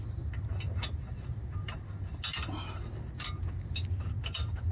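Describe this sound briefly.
Irregular metallic clicks and clinks from handling the brake caliper, its bolts and hand tools while the caliper goes back onto the truck, over a steady low hum.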